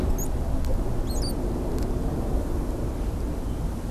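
Soft lip clicks of a man drawing on a cigarillo, with two quick high bird chirps in the first second and a half over a low steady outdoor rumble.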